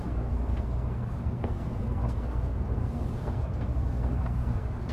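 Cabin noise inside a Shinkansen car: a steady low rumble and hum, with scattered light clicks and knocks.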